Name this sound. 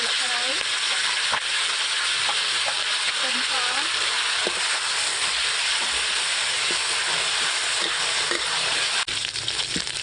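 frying oil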